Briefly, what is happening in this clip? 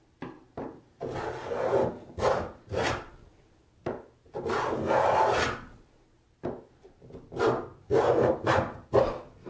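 Hand plane strokes along a board's edge.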